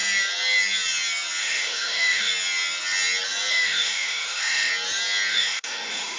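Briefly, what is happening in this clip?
Electric angle grinder with an abrasive disc grinding the steel of an axe head cut from a tractor ploughing disc: a loud, harsh hiss of metal being abraded. It breaks off briefly a few times and resumes.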